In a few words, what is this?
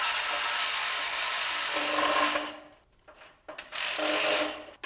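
power drill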